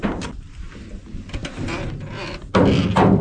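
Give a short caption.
Hollow thuds and knocks of people stepping into and settling in a narrow wooden-style riverboat.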